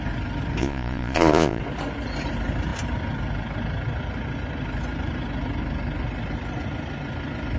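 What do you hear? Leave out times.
Safari jeep engines running and idling, a steady low rumble heard from inside the vehicle.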